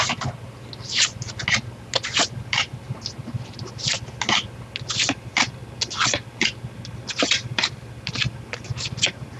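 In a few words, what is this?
trading cards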